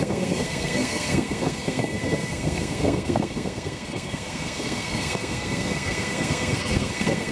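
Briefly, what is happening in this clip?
Jet airliner taxiing: the turbofan engines' steady whine, with several held high tones over a rumble.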